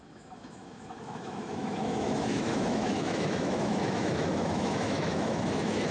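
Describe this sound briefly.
Double-deck electric regional train approaching and passing through the station at speed.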